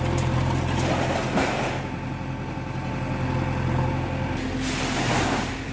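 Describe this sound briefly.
Diesel engine of a JCB backhoe loader running steadily.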